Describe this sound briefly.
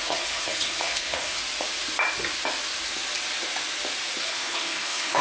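Sliced vegetables sizzling in a frying pan with a steady hiss, while a wooden spoon scrapes leftover sauce out of a glass bowl into the pan, making many small clicks and taps.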